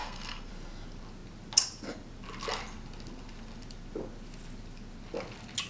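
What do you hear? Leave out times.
Drink sipped through a straw from a plastic cup: a handful of short, wet sucking sounds at irregular intervals.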